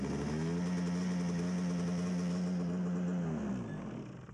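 Kawasaki JS300 stand-up jet ski's single-cylinder two-stroke engine, just fired up out of the water, running at an idle that is a little high. About four seconds in it winds down and stops.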